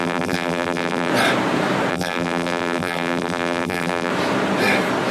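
A man's rhythmic breathing during dumbbell wrist curls: a short, sharp breath through the nose about every second, keeping time with each rep, six in all.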